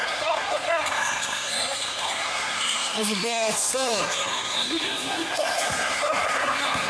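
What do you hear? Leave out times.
Basketball bouncing on a hardwood gym floor, under voices echoing in a large gym.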